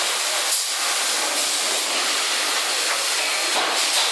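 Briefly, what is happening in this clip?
Steady, loud hissing noise from the machinery of a hot-forging press cell, with a few faint knocks scattered through it.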